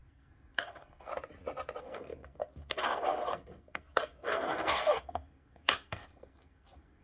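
A knife blade scraping diced boiled beetroot off a plastic cutting board into a bowl, the cubes dropping in. A run of short scrapes with two longer scrapes in the middle and a few sharp clicks of the blade and board, dying away near the end.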